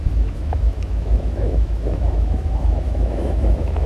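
Wind buffeting the camera's microphone, a steady low rumble, with faint indistinct sounds above it.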